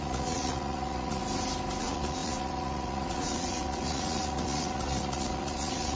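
Gravity-feed paint spray gun hissing as it sprays gold metallic paint onto a motorcycle wheel rim, the hiss swelling and easing as the trigger is worked, over a steady hum.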